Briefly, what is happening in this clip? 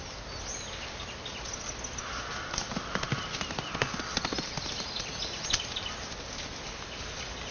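Ring-tailed lemurs moving over dry leaf litter: scattered light clicks and crackles, with a few faint high chirps.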